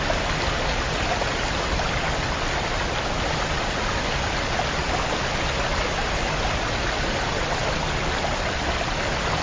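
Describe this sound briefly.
Steady rain falling, an even hiss that holds at one level throughout, with no breaks or separate drops standing out.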